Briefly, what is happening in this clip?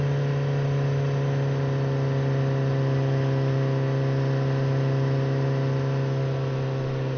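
Motorcycle engine running at a steady, even pitch while cruising.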